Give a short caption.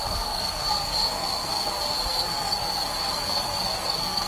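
Distant fireworks heard outdoors at night.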